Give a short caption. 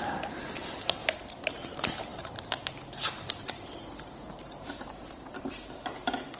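Scattered light clicks and taps in a small room.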